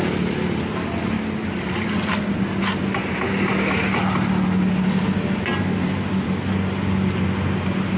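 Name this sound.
traffic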